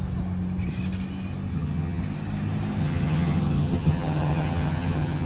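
A motor vehicle's engine humming steadily, over a low rumble, with a few knocks about three and a half seconds in.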